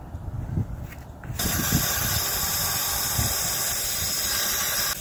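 Water running from an outdoor spigot into a one-gallon plastic hand-can sprayer, a steady hiss that starts about a second in and stops abruptly shortly before the end. A few low knocks of handling come before it.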